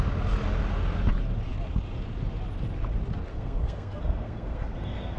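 Busy city street ambience: steady traffic rumble from buses, cars and motorbikes, with passersby's voices mixed in.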